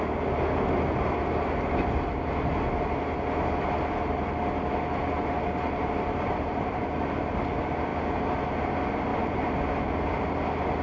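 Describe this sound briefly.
Steady engine and tyre noise of a car driving on a wet road, heard inside the cabin through a windscreen-mounted dashcam's microphone, with a constant low hum.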